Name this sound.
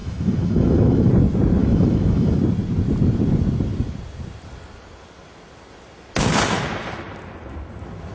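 explosion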